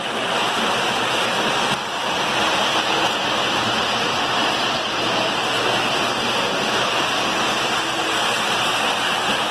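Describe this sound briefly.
Postwar Lionel O-gauge toy trains running on three-rail track: a steady rolling rumble of wheels and motors.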